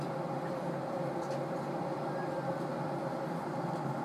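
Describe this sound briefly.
Steady drone of an airliner's cabin in level flight: engine and airflow noise with a few low steady hum tones, unchanging throughout.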